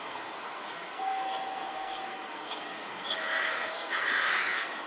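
A bird gives two harsh calls, about three and four seconds in, over steady outdoor background noise, with faint short high chirps repeating about twice a second.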